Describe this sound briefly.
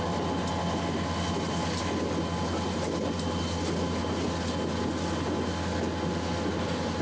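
Union Pacific and Indiana Harbor Belt diesel locomotives passing close by, their engines running with a steady low drone over rumbling wheel-and-rail noise as the freight cars follow.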